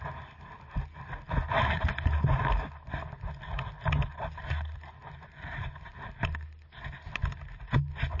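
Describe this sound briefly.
Someone walking through snow: irregular crunching footsteps, with a heavy low rumble on the microphone from the camera being carried and a few sharp clicks.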